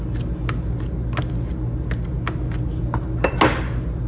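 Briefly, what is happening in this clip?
Slotted wooden spoon pressing and tapping a dried Roma tomato half flat on a plastic cutting board: scattered light clicks and taps.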